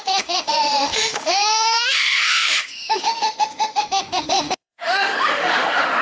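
Loud, rapid, high-pitched laughter in quick 'ha-ha' pulses, with a sliding rise in pitch about one and a half seconds in. The sound cuts out for a moment about four and a half seconds in, then breathier laughter follows.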